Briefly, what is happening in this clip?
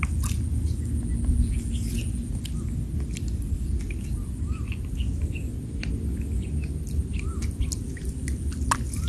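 Scattered light clicks and soft smacks from a young macaque foraging in shallow water at the shore, over a steady low rumble.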